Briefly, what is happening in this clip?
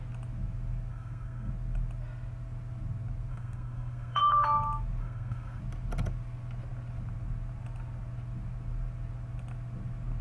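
Steady electrical hum with scattered computer mouse clicks.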